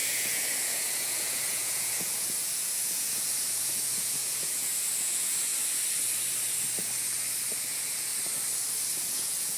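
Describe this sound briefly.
Steady high-pitched hiss.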